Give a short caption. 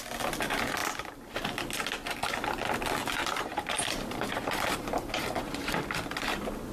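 Plastic blister packaging and a cardboard box being handled to free a die-cast toy car: irregular crinkling and clicking throughout.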